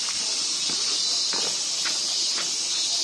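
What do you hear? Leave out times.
Insects in the surrounding trees droning steadily at a high pitch.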